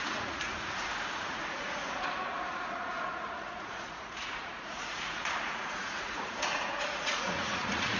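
Ice hockey game sound in a rink: a steady murmur of crowd and players, with several sharp knocks and thuds from sticks, puck and boards, mostly in the second half.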